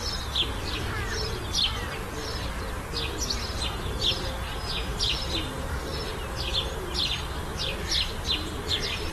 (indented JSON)
{
  "title": "Waligórskiego, Wrocław, Polska - Covid-19 Pandemia",
  "date": "2020-04-12 13:20:00",
  "description": "Covid 19 at Le Parc Południowy, est un parc paysager de la ville de Wrocław situé dans le sud de la ville (arrondissement de Krzyki - Quartier de Borek). Il a une grande valeur de composition et de dendrologie.\nParmi les spécimens remarquables du parc on peut citer : le taxodium (Taxodium distichum), le tulipier de Virginie (Liriodendron tulipifera), le noyer blanc d'Amérique (Carya ovata) et une espèce que l'on rencontre rarement en Pologne, le marronnier d'Inde à feuilles digitées (Aesculus hippocastanum Digitata).",
  "latitude": "51.08",
  "longitude": "17.01",
  "altitude": "127",
  "timezone": "Europe/Warsaw"
}